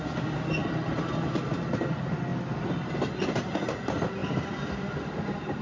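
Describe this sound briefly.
Metra bilevel commuter train accelerating past.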